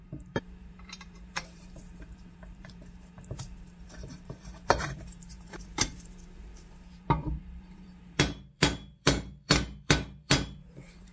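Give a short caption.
Sharp metal taps and clinks from parts of a cast iron hand grinder being handled and fitted, including two runs of about six quick taps, over a faint steady hum.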